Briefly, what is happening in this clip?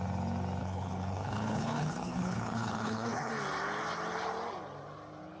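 Diesel drag-racing truck engine running loud.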